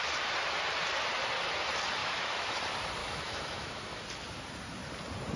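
Ocean surf washing over a pebble beach: a steady hiss of foaming water that swells early and eases off. Near the end, wind buffets the microphone with a low rumble.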